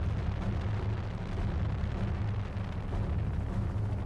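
Helicopter in flight, heard from a microphone on its open outside bench: a loud, steady, deep rumble of rotor and engine mixed with wind buffeting the microphone.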